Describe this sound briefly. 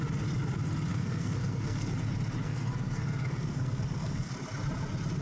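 Transnet Class 35 diesel-electric locomotives passing close by, their engines running with a loud, steady low drone under a haze of rolling noise.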